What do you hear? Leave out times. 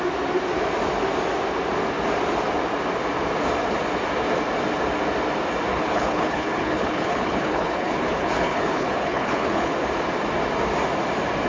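Coupled 81-722 'Yubileyny' metro trains rolling slowly through an underground station: a steady rumble of wheels on rail.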